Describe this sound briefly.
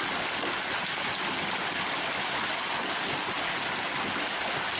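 Hailstones pelting down steadily, a dense, even clatter of many small impacts on the ground and nearby vehicles during a hailstorm.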